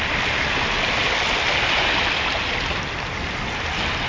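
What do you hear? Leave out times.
Small sea waves washing against shoreline rocks.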